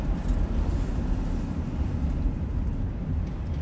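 Steady low rumble of engine and road noise inside the cab of a moving crew-cab work truck.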